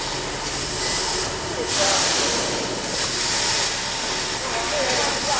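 1 kW fiber laser cutting head cutting sheet steel: a hiss of gas from the cutting nozzle that comes and goes in stretches of a second or two, loudest from about two seconds in.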